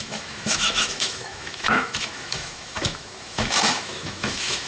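Kitchen knife cutting a mackerel on a newspaper-covered cutting board: light scraping and a few sharp knocks, the loudest about two seconds in and another cluster a little before four seconds.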